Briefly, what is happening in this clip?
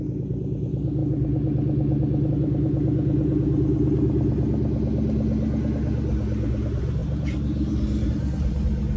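Supercharged 4.6-litre V8 of a 2003–04 Mustang SVT Cobra running while driving off, heard from inside the car.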